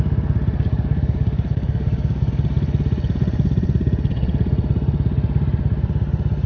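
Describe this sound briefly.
Honda Super Cub's air-cooled single-cylinder four-stroke engine running through a Moriwaki Megaphone racing exhaust, with a steady, bassy exhaust note.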